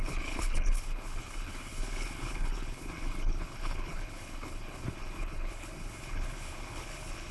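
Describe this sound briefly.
Trail motorcycle engine running at varying throttle while riding a rough dirt track, with short knocks and rattles from the bumps.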